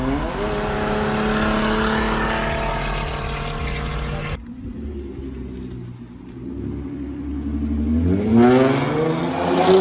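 Hyundai Genesis Coupe engine and exhaust revving up under hard acceleration, the pitch climbing and then holding. It cuts off abruptly about four and a half seconds in, and after a quieter stretch a second loud rev-up rises from about seven and a half seconds in.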